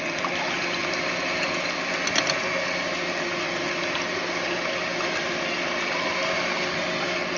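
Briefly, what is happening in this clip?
Electric hand mixer running at its lowest speed, its beaters whisking raw eggs in a glass bowl.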